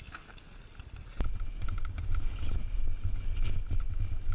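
Riding noise from an action camera on a cyclocross bike: faint at first, then after a cut about one and a half seconds in, a loud, uneven low rumble of wind buffeting and bumps as the bike runs over a rough dirt track.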